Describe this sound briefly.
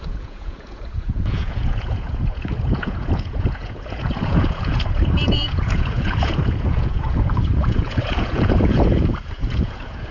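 Wind buffeting the microphone over water lapping and splashing around packrafts being paddled on a loch.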